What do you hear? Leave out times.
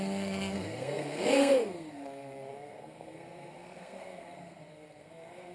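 Small home-built race quadcopter's electric motors and propellers buzzing as it hovers. The pitch wavers up and down with throttle corrections.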